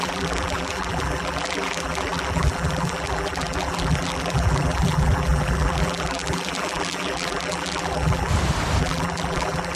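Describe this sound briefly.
Wind buffeting the microphone: a steady loud rushing hiss that starts abruptly.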